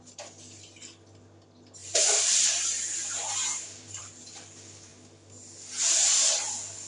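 Dirty water being poured out of a small plastic bowl into a sink, in two pours: one about two seconds in lasting over a second, and a shorter one about six seconds in.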